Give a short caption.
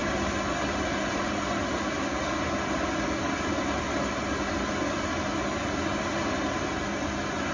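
Boeing 757 auxiliary power unit (APU) in the tail cone running steadily at speed: a loud, even turbine rush with a constant high-pitched whine.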